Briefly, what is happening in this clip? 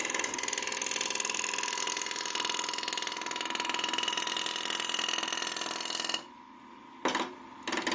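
A wood lathe spins a spindle blank while a hand-held gouge cuts along it, giving a steady hiss of cutting wood over the lathe's hum.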